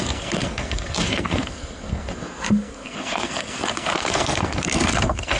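Brown kraft-paper sack covering a beehive rustling and crinkling as it is peeled back from the hive top, in irregular crackles, over a steady buzz of honeybees.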